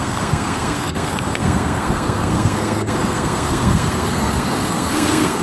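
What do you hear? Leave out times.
Small electric quadcopter flying, its motors and propellers giving a steady buzzing whir.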